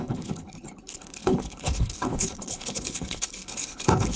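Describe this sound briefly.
Irregular knocks, clicks and rustles of a small hooked fish being handled at the side of a kayak: the fish flapping on the line while hands work the hook and tackle.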